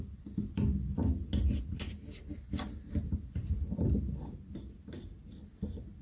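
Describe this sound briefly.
Hands handling a removed snowmobile fuel pump on a towel: irregular clicks, taps and rubbing from fingers on the metal body and fittings.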